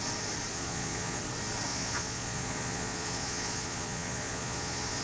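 Tormach 770M CNC mill boring out a bearing hole in a tellurium-copper blank: a steady, faint hiss that swells and eases every second or two, over a low hum.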